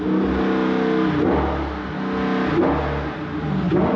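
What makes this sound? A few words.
car exhaust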